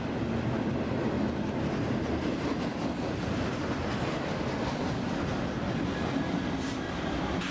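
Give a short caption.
Double-stack intermodal freight train rolling past close by: steady rumble of well-car wheels on the rails with rhythmic clickety-clack over the rail joints.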